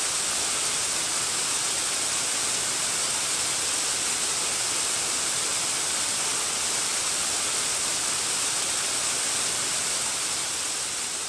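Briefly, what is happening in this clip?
Waterfall pouring into a pool.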